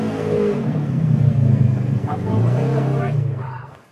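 Roaring engine of a Polaris side-by-side off-road vehicle revving close by, drowning out a woman's voice, then dropping away sharply near the end.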